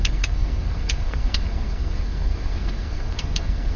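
Steady low rumble of a car cabin, with about seven sharp, irregular clicks of long fingernails tapping on a phone screen, several close together near the start and a pair later on.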